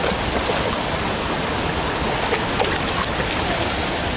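Shallow creek water running over rock: a steady, even rush of flowing water.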